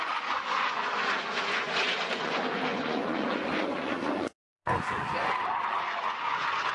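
Jet aircraft flying a display overhead, its engine noise loud and steady with slowly shifting pitch. The sound cuts out completely for about half a second about four and a half seconds in.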